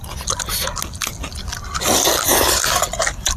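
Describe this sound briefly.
Close-miked eating sounds: two people biting and chewing adobo fish and crisp chicharron.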